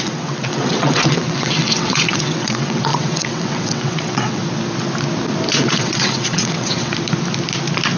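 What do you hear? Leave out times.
Close-miked eating of saucy fried chicken: biting and chewing with crunchy, crackly mouth sounds.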